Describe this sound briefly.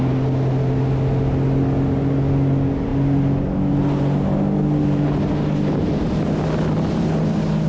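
Sea-Doo Explorer Pro jet skis running at speed on open water.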